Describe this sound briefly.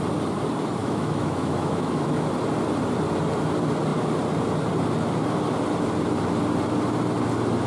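Ex-Kyoto City Tram 1900-series streetcar standing at a platform, its onboard equipment giving a steady hum over a wash of road traffic.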